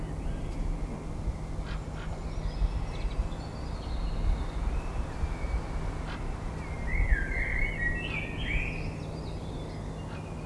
Soundscapes > Nature
Blackbirds and birds after a thunderstorm. You can use the recording for any purpose. It would be nice if you could send me the result if you use it, but it's not necessary. So enjoy the birds - and have a great day!